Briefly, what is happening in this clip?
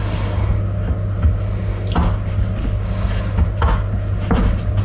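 Kitchen knife cutting pastry dough on a wooden board: a series of irregular taps and knocks as the blade meets the wood.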